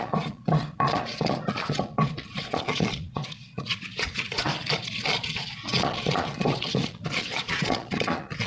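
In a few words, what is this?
mortar and pestle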